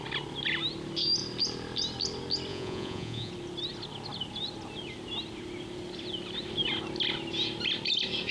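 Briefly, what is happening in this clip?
Wild birds calling: many short, high chirps repeated throughout.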